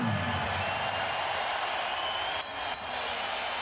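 Arena crowd noise, a steady mass of cheering and clapping, broken near the end by two quick strikes of the ring bell, the signal that starts the final round.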